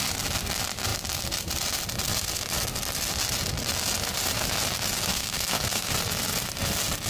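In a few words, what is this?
sparkler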